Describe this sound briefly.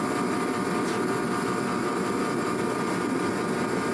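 Reddy Heater R50A kerosene torpedo heater running, its fan and air pump making a steady loud rush with a fixed whine. It runs on without cutting out with its new photocell flame sensor fitted.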